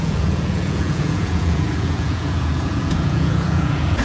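Steady low hum of an idling engine, with a short knock near the end as the camera is bumped.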